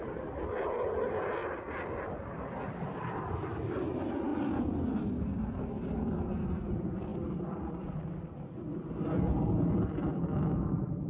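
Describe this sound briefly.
Jet engine roar from a delta-wing fighter jet flying low display passes, swelling and fading several times.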